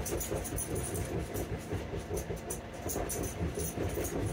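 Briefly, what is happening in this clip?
A small dog scratching and rustling at couch cushions and a blanket, trying to bury a treat.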